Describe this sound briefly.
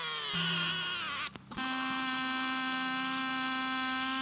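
Small DC motor and gearbox whining as it winds a string to lift a brick.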